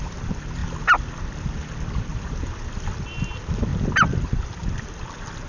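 Grey francolin giving two short, sharp calls about three seconds apart, each a quick wavering note, over a low background rumble.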